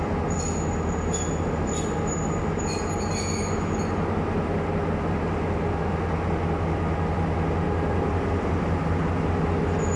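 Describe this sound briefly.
Diesel locomotive engine running close by with a steady low drone.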